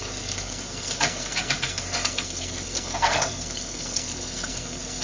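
Eggs frying in a Lodge 10-inch cast iron skillet with a steady sizzle, while a metal spatula scrapes and clicks against the pan a few times as the eggs are flipped.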